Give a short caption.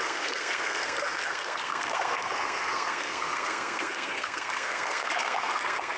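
Small lake waves lapping and splashing against the rocks at the water's edge.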